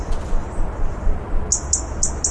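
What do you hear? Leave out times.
European robin giving its alarm call.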